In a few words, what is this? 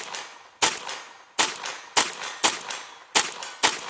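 pistol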